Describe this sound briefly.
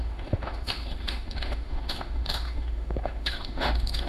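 A person eating rice noodles close to the microphone.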